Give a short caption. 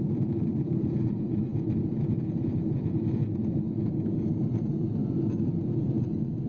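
Steady cabin noise inside a Boeing 777-300ER in flight: the even, low drone of its engines and the airflow past the fuselage, with no change in level.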